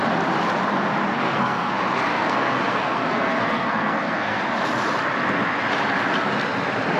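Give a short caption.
Steady rushing noise of road traffic passing over the bridge.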